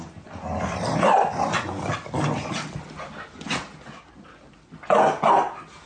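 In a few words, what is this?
dog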